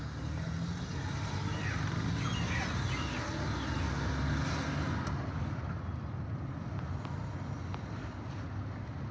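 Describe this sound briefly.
Vehicle driving along a town road in traffic: steady engine and road rumble.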